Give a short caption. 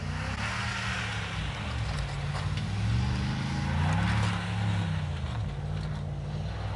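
Pickup truck engine revving up and down again and again as the truck spins its wheels through snow, with a rough hiss of spinning tyres and thrown snow swelling with the revs.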